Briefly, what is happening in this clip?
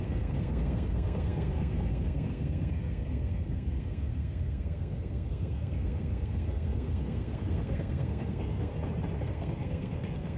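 Freight cars of a CSX manifest train rolling past, a steady low rumble of steel wheels on the rails with clickety-clack over the joints.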